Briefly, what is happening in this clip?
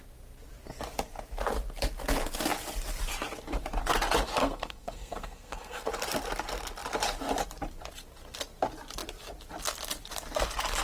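Foil-wrapped Panini Select football card packs crinkling and tapping as they are handled, shuffled and stacked on a table: irregular rustles and light clicks, busiest in a few clusters.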